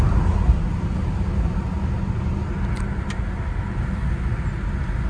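A 1971 Dodge Dart Swinger cruising, heard from inside the cabin: its slant-six engine runs steadily under a low rumble of road and wind noise.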